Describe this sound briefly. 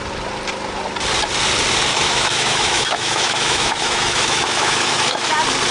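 Small engine-driven water pump running steadily while its hose jet sprays water onto muddy gravel in an artisanal mining sluice.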